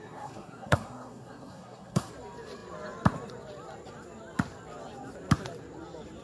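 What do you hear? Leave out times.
A volleyball being hit back and forth in a rally.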